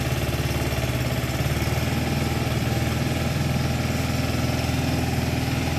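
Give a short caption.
Engine of a small movable backhoe running steadily as its hydraulic boom digs and swings.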